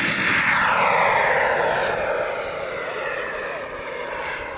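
Behotec 180 model jet turbine powering a SebArt Avanti S RC jet on its takeoff and climb-out: a high whine over a rushing exhaust hiss that falls in pitch and fades as the jet passes and flies away.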